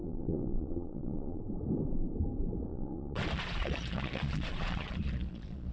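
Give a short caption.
A low, muffled rumble.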